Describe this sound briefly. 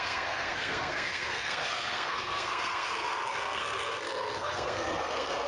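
Jet aircraft engine noise, loud and steady throughout.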